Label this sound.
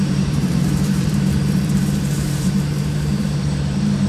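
machinery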